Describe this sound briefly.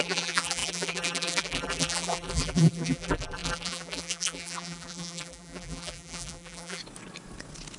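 Close-miked eating: chewing of spicy marinated pork and lettuce wraps, with crunching and wet mouth sounds.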